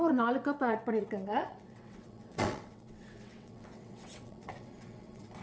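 A woman speaking briefly, then a single clunk of cookware in a kitchen about two seconds in, followed by a low steady hum with a few faint clicks.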